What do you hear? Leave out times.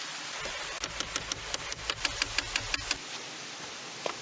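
Scattered clicks and knocks from hands working tarp, soil and moss, over a steady hiss.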